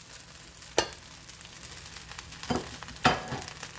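Rice frying dry in a pot with a faint, steady sizzle, the liquid cooked off so the grains have started to fry. Three sharp knocks sound over it, one about a second in and two close together past the middle.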